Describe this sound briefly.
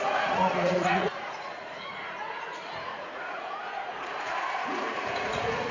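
Indoor basketball game sound in a gym: a ball bouncing on the hardwood court under steady crowd noise.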